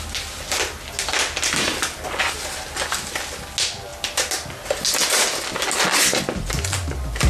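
Yellow padded paper mailer being torn open by hand: irregular crinkling and tearing crackles, coming thicker about four and a half seconds in.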